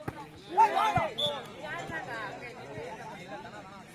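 A volleyball spike lands with one sharp smack just after the start. About a second in, men's voices break into loud shouts, and calling and chatter go on after.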